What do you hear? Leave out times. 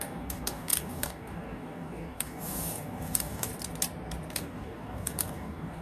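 Plastic packet of glitter crinkling in the hands, and glitter poured into a clear plastic tub of slime.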